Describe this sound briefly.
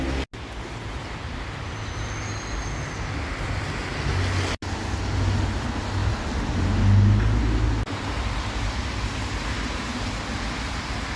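Road traffic on rain-wet city streets: car engines and the hiss of tyres on the wet road.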